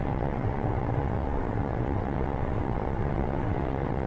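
Steady road and engine noise inside a car cruising at motorway speed, a low even rumble without changes or impacts.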